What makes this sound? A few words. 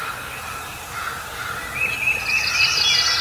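turkey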